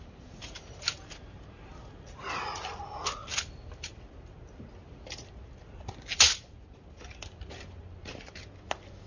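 A taped bundle of thin metal tubes clinking and rattling as it is picked up and handled, in a series of sharp clicks with a short scraping rattle about two and a half seconds in and one louder clack about six and a half seconds in.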